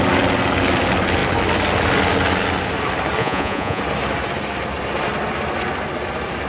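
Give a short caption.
Helicopters flying overhead, their rotors beating steadily and slowly fading.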